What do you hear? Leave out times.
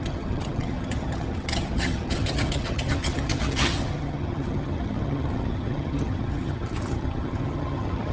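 Scania R tractor unit's diesel engine idling steadily with a low rumble.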